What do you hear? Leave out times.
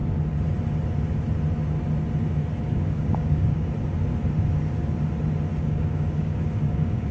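Steady low rumble of ship engines, a deep droning hum with no breaks.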